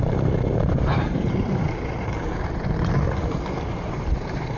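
Skate wheels rolling over a paved path, a steady low rumble, with a brief sharper click about a second in.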